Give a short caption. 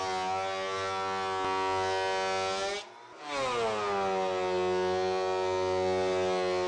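Makita 2012NB portable thickness planer running as pine boards feed through: a steady, loud motor whine.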